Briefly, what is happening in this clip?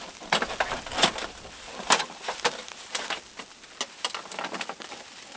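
Wind-driven snow hitting tent fabric and a nylon jacket.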